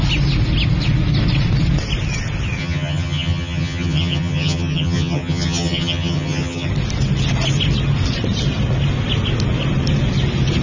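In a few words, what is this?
bird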